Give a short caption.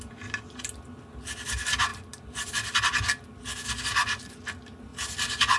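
Chef's knife slicing a pollock fillet on a bamboo cutting board.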